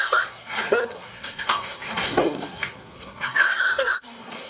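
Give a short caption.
Bathwater splashing as a cat scrambles at the water's edge in a filled bathtub beside a young child, mixed with the child's high voice in quick repeated squeals.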